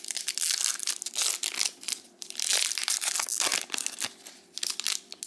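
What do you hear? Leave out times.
Foil booster-pack wrapper being torn open and crinkled as the trading cards are pulled out, in many quick crackles.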